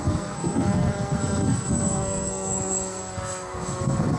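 Electric Skywalker FPV model plane's motor and propeller droning steadily overhead as a set of held tones. Gusty low rumbles of wind buffet the microphone over it, strongest in the first two seconds and again briefly near the end.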